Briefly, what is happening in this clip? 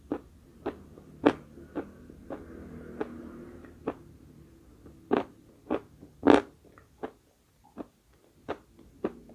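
Chunks of chalk being bitten and chewed close to a clip-on microphone.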